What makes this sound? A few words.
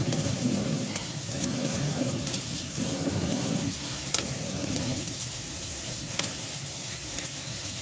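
blowing on fire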